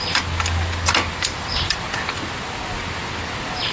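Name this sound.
spanner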